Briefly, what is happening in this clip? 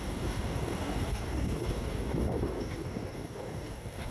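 City street noise from road traffic.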